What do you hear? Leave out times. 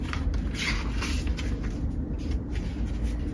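Photobook pages being turned by hand, with paper rustling and crackling at irregular moments over a steady low hum.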